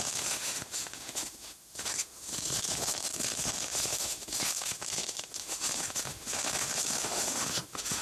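Wax-paper wrapper of a 1989 Topps football pack crinkling as it is handled, in irregular crackly bursts with a brief lull about one and a half seconds in.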